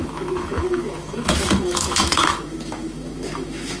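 A cat batting at a plastic ball-track toy: a cluster of faint clicks and rattles between about one and a half and two and a half seconds in.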